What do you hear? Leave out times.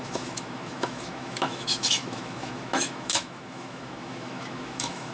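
Kitchen knife slicing a halfbeak (sayori) fillet into thin strips on a wooden cutting board.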